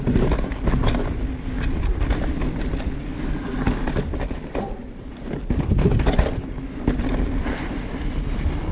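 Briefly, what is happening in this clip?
Mountain bike rolling fast over dirt singletrack: tires crunching and rumbling on the trail, with the bike clattering over bumps.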